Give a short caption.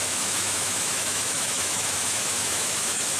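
Torrential tropical-storm rain pouring steadily on pavement and parked cars, a dense even hiss.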